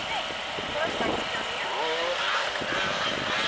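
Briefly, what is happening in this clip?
Distant off-road motorcycle engine droning, its pitch rising and falling as the rider works the throttle.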